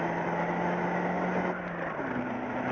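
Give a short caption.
Car engine accelerating, its pitch rising steadily.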